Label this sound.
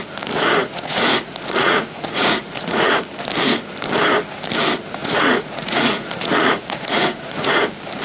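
breathing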